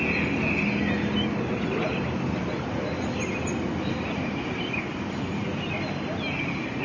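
Steady outdoor background noise with wild birds calling in the background: short high chirps and brief trills come and go through it.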